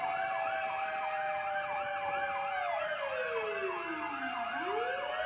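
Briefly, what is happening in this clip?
Fire truck sirens wailing, several at once: each rises quickly, holds.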